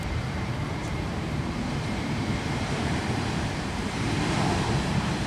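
Boeing 737-800's twin CFM56-7B turbofan engines at takeoff thrust during the takeoff roll, a steady jet roar that gets louder about four seconds in.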